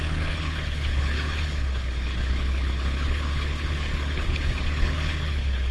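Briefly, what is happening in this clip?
Adly Hurricane 320 quad's engine running under way, holding a steady note with the throttle eased off and opened again a few times.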